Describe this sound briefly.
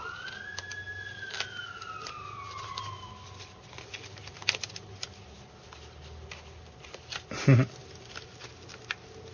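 An emergency-vehicle siren wails.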